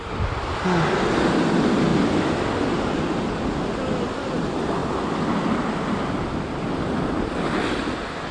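Ocean swell surging against a rock ledge, the white water washing and churning, with wind buffeting the microphone.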